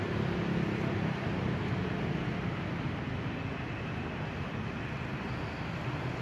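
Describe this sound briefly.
Steady traffic noise of a busy city street, mostly motorbikes passing.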